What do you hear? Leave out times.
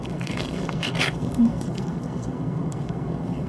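A few short, soft clicks and scrapes of a metal spoon scooping ripe avocado flesh out of its skin, over a faint steady low hum.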